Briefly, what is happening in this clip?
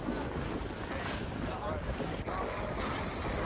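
Strong gusty wind buffeting the microphone as a steady low rumble, over choppy harbour water slapping against the hulls.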